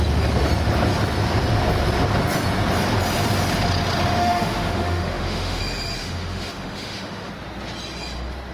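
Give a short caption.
A train hauled by Class 97 diesel locomotives passes close by.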